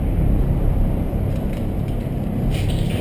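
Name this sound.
airsoft gun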